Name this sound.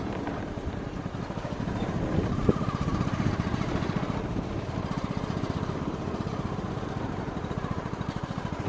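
motorcycle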